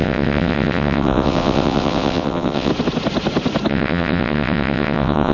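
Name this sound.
helicopter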